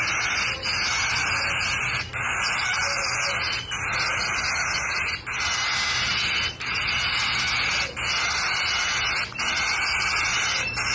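Two cockatiel chicks giving raspy, hissing begging calls without let-up, broken by a short pause about every second and a half.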